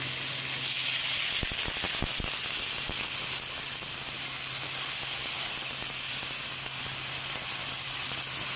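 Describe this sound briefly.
Raw chicken drumsticks and thighs frying in a wok, a steady sizzle as they sear and start to release their juices.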